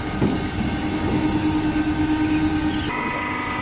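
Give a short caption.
Double-screw palm oil press running under load, its 30 kW electric motor and gearbox giving a steady mechanical drone with a steady hum.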